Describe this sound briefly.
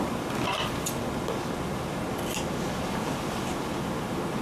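Scissors snipping through sheer ribbon several times in quick short cuts.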